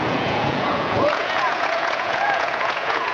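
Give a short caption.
Spectators in a gym talking over one another.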